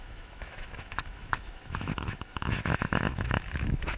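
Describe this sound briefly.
Bicycle rattling over rough, cracked asphalt while climbing.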